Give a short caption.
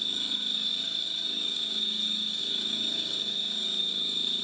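CNC mill spindle turning a burl-wood ring blank while a boring bar cuts its inner bore: a steady machine run with a constant high whine.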